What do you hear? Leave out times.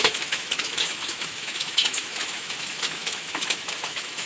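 Hail mixed with rain pelting a wooden deck: a dense, steady patter made of countless small ice-pellet impacts. The hailstones are mostly pea-sized, with some nearly ping-pong-ball size.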